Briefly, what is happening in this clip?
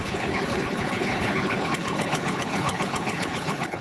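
A small river boat's motor running steadily, heard from on board the moving boat, with a fast, even beat.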